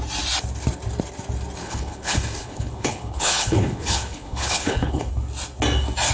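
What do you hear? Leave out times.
Wooden spatula stirring and scraping lumps of jaggery in a little water in a stainless steel pot, in repeated scraping strokes against the metal, as the jaggery dissolves.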